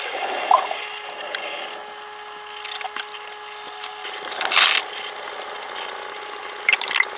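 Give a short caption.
Underwater sound picked up through the camera.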